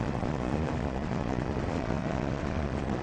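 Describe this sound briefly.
Sport motorcycle engine pulling hard at highway speed, its pitch climbing slowly as the bike accelerates.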